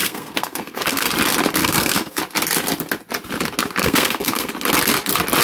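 A plastic bag crinkling as small glow-in-the-dark pebbles are shaken out of it, clicking and rattling quickly into a small pot.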